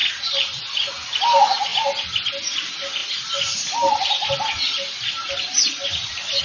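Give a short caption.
Outdoor bird chorus with busy chirping throughout.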